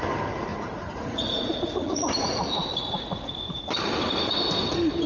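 Badminton rally: racket strikes on the shuttlecock, with the loudest strike about four seconds in, and sneakers squeaking on the court floor.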